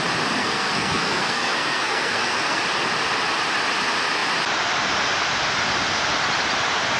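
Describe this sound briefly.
Steady rush of white-water river rapids on the James River.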